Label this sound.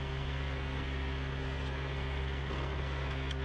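truck engine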